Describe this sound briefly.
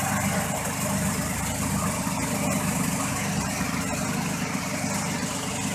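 Pepper sorting machine running steadily, its vibrating sieve screens shaking peppercorns across the metal mesh.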